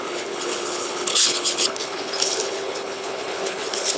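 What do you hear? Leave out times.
Kimbap being made on a wooden cutting board.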